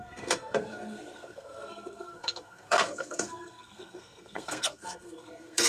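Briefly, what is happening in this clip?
An aluminium pressure cooker being opened.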